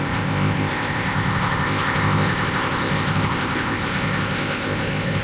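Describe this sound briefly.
Gravely ProChip 395 wood chipper's engine running steadily at an even speed, with a slight regular throb.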